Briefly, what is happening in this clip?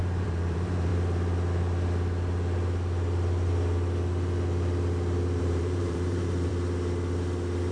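Turbo-diesel inboard engine of a jet boat running steadily under way, a loud, deep, even drone.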